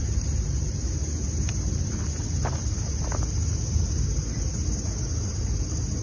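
Steady chorus of summer insects, a high even drone, over a steady low rumble.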